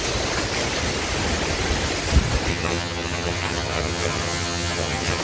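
Gusty wind ahead of an approaching thunderstorm, rustling tree leaves and buffeting the microphone with uneven low rumbles.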